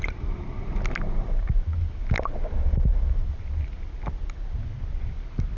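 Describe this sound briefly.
Scuba diver's regulator heard underwater.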